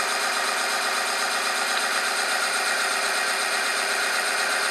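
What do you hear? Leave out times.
Electric motor of an oil film strength tester running steadily, its rotating roller rubbing against a test sample under a weighted lever in hot engine oil: an even mechanical whir with many steady tones. Running on means the oil film is still holding under the load.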